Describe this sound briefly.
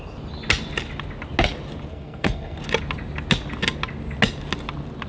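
Folding army entrenching tool chopping into soil.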